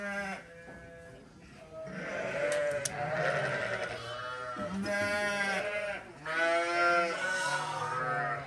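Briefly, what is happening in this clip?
Young lambs bleating again and again, many wavering calls overlapping one another, as they are held up and dosed with medicine.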